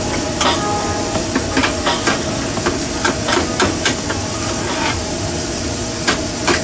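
Metal cooking utensils clacking and knocking on a flat-top griddle and fryer, about nine sharp irregular knocks, over the steady hum and noise of the running kitchen.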